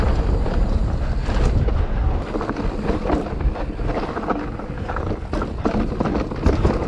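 Wind rumbling on the camera microphone as an e-mountain bike rolls fast down a dirt singletrack. Tyre noise runs under many small clicks and knocks as the bike clatters over bumps.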